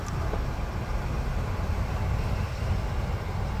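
Steady low road and engine rumble heard from inside the cab of a Class C motorhome cruising on a paved highway.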